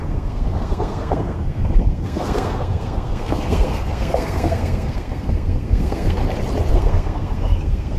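Waves washing in at the shore with steady wind, which rumbles on the microphone.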